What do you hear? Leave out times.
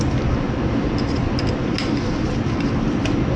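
Light, scattered metallic clicks and taps of small parts and hand tools being handled on a workbench.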